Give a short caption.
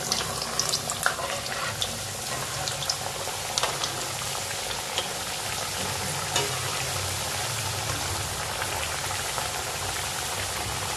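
Rings of rice-flour dough deep-frying in hot oil in a kadai: a steady sizzle and bubbling.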